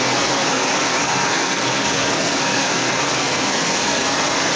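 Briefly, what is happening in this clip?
Steady hiss inside a Seattle Link light rail car as it runs, with a faint steady whine.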